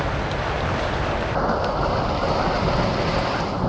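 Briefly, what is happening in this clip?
Heavy rain falling steadily, with gusts of wind on the microphone adding low buffeting.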